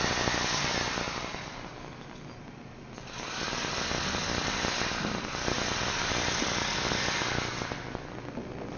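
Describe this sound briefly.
A power tool running in three long bursts of harsh, hissing noise.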